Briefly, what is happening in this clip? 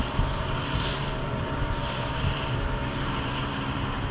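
Small motorboat's engine running steadily at cruising speed, a constant drone with a low rumble, with repeated splashes of water against the hull as the boat crosses choppy sea.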